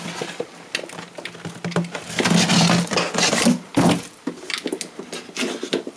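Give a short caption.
Packing paper and foam rustling and crinkling as a monitor is unpacked from its cardboard box, with many small clicks, scrapes and knocks of plastic parts and cardboard being handled.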